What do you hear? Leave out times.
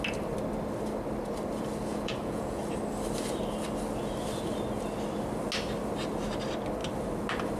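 Hand tools being worked at the cambelt end of a Land Rover 200 Tdi engine: a socket extension bar and socket scraping and clinking on metal, with a handful of sharp clicks scattered through, over a steady low hum.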